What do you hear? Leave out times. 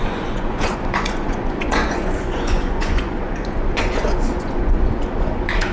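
Irregular clicks and clinks of snail shells and fingers against steel plates, with mouth noises as two people eat a snail (tharoi) and pork curry by hand.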